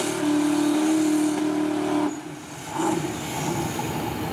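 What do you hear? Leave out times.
Mud truck's engine revving under load as it churns through deep mud, its pitch climbing and falling several times with the throttle.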